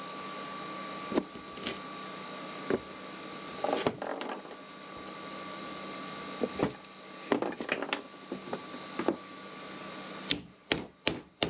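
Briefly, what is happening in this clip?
Hammer tapping a socket to drive a rubber oil seal into an outboard gearcase's bearing carrier. Scattered single taps come first.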